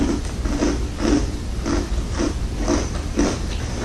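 A person chewing a mouthful of crunchy ball-shaped cereal in milk, with steady crunches about twice a second.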